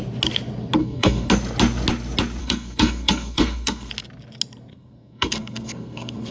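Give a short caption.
A screwdriver tapping and prying the half-moon retaining clips off the U-joint caps on a Polaris RZR drive shaft yoke.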